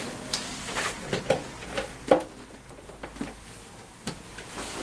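Screwdriver and hands working on a scooter's front fender mount, fastening a screw: a string of scattered light clicks and knocks, the sharpest a little past two seconds in.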